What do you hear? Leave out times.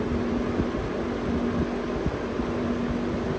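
A 1970s Sears-branded Vernco 20-inch box fan running: a steady rush of air from the spinning blade over a motor hum of a couple of steady tones, with a fluttering low rumble.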